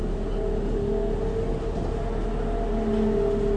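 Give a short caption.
Škoda 14 Tr trolleybus standing still with its onboard auxiliary machinery running: a steady hum with several tones that drift slightly up and down in pitch.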